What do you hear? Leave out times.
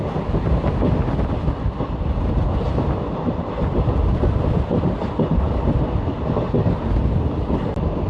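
Passenger train running, heard from an open coach doorway: a steady rush of running noise with the wheels knocking and clattering over the track.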